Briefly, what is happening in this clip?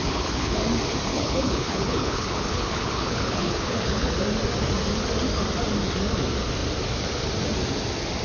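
Steady outdoor hiss in a park.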